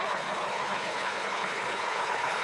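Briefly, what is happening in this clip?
New Flyer Viking coach's engine idling steadily: a constant low hum with a steady higher whine over it.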